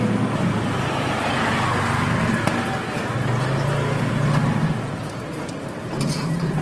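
Food sizzling in hot oil on a pan or griddle, a steady hiss, with a few sharp ticks and a low hum underneath.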